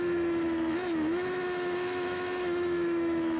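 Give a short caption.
2008 Yamaha YZF-R6's inline-four engine at race pace, heard onboard: the engine note rises and falls with the throttle through the corners, with quick dips at the gear changes as the rider shifts down. A steady wind rush runs underneath.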